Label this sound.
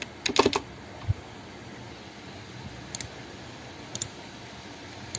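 keyboard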